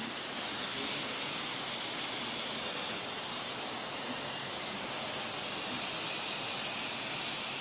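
Steady rushing hiss with a faint low hum from the running model railway layout, as a metre-gauge model train rolls along its track.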